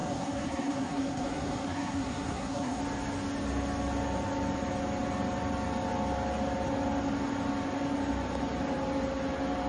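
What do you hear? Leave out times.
Steady electrical hum of a powered-up Haas VF-6/40 CNC vertical machining center standing idle, several steady tones over a hiss.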